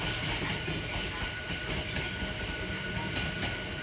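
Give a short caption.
Hakone Tozan Railway Moha 1 electric railcar running on the line, a steady rumble of wheels on rail with a faint, steady high-pitched whine above it.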